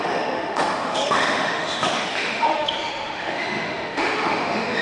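Badminton rally in a large hall: a string of sharp racket strikes on the shuttlecock, about six in under three seconds, over a steady background hiss, then the hits stop as the rally ends.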